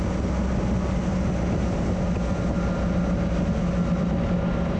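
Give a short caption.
A powerboat's engine runs steadily at speed over a steady rush of wind and water.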